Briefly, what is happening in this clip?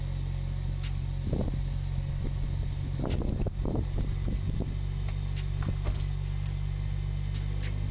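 Saturn Ion's 2.2-litre four-cylinder engine cold-started, heard at its exhaust pipe, which has a silencer fitted.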